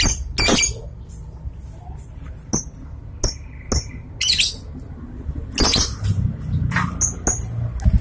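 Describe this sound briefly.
Caged lovebird giving short, shrill chirping calls.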